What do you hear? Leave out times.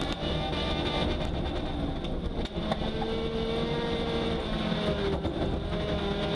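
Volvo 850 folkrace car's five-cylinder engine heard from inside the cabin, revving hard and dropping back repeatedly.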